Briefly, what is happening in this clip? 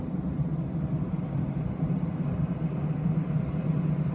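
Boeing 737-800's CFM56 turbofans at low taxi power: a steady, even rumble with a faint high whine.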